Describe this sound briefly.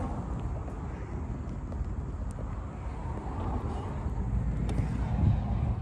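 Steady rumble of a car on the road.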